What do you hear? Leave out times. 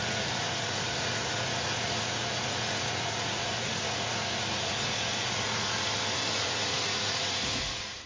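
Tormach PCNC 770 milling machine facing an aluminium block with a Superfly fly cutter at 2500 RPM: a steady cutting sound with a constant hum under a bright hiss.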